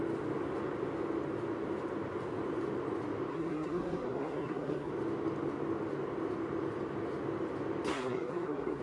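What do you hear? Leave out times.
Container freight train wagons rolling past at speed: a loud rush of wheel and rail noise with steady squealing tones.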